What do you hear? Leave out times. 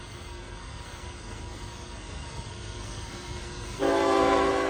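Air horn of CSX ET44AH locomotive 3301, leading a freight train, sounding a series of blasts as the train approaches and passes: three long blasts with several short ones between. Under the horn, the low rumble of the locomotives and the train on the rails grows louder as it comes near.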